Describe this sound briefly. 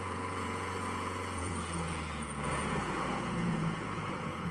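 Swaraj 843 diesel tractor engine running hard under load, trying to drag a loaded sand trolley out of soft sand.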